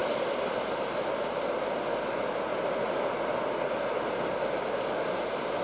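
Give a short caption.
Stormy weather picked up by the camera's microphone.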